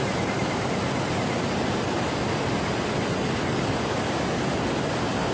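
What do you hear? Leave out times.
Stream water rushing and splashing over rocks near a waterfall, an even, unbroken rush of water.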